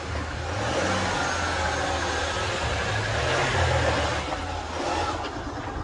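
A car driving along a road: a low engine hum under steady tyre and road noise, swelling a little in the middle.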